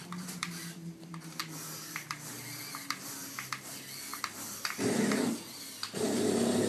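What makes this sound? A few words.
toy motor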